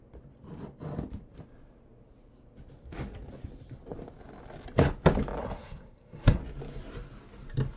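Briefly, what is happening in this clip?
Cardboard packaging being handled: scissors slitting packing tape, the box flaps opening, and cardboard and packing being moved about with scattered knocks, rustles and scrapes.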